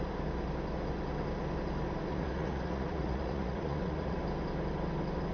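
Steady engine drone and road noise of a city bus in motion, heard from inside the passenger cabin.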